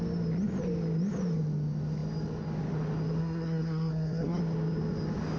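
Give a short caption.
Sea-Doo RXP-X 300 personal watercraft, with its supercharged three-cylinder Rotax engine breathing through a Riva Racing free-flow exhaust, running at steady high speed.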